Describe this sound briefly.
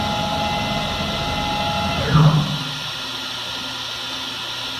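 Laguna SmartShop CNC router running with a steady hiss.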